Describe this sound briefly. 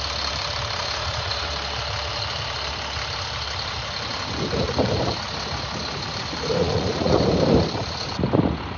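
Diesel engine of a Freightliner M2 box truck idling steadily.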